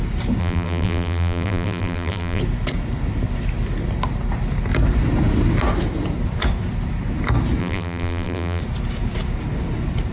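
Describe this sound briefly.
Carving knife taking small cuts off a hand-held piece of wood: irregular sharp clicks and snaps as the blade finishes each cut.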